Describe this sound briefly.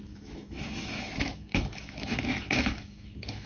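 A knife blade cutting along the taped seam of a cardboard shipping box, with scraping and a few sharp tearing rips.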